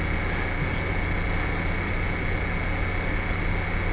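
Steady background noise of a lecture-hall recording: an even hiss with a low hum and a thin, high, steady whine, unchanged for the whole stretch.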